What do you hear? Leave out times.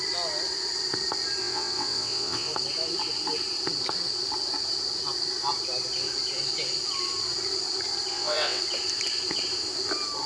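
A faint, steady chorus of insects.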